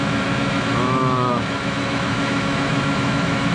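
Steady mechanical hum of running machinery, even noise with a few constant low tones, like a cooling fan. A brief hummed voice sound about half a second in.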